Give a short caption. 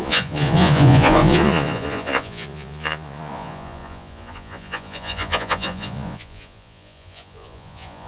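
A long quiet stretch.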